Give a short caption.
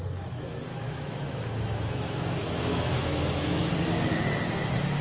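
A motor vehicle passing.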